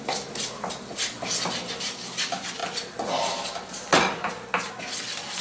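Wooden spoon stirring and scraping a thick roux of margarine and flour around a nonstick frying pan as the flour cooks for a white sauce: a string of irregular scrapes and knocks, the loudest about three and a half seconds in.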